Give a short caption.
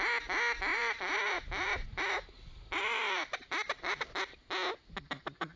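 Double-reed Delrin duck call blown by hand, sounding a series of quacks.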